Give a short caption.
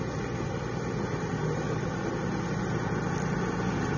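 Scag Turf Tiger zero-turn mower's Caterpillar diesel engine running steadily under load while mowing tall grass, getting louder as the mower comes closer.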